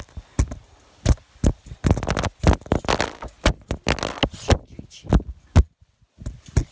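Rough handling noise from a phone being shaken and jostled: loud, irregular knocks and thumps about two to three a second, with rustling between them and a brief lull near five and a half seconds in.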